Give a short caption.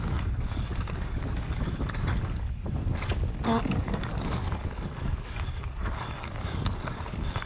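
Wind rushing over an action camera's microphone and tyres rumbling on a dirt trail as a mountain bike rides fast downhill.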